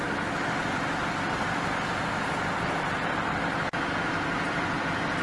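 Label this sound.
truck engine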